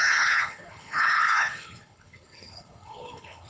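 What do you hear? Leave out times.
A crow cawing.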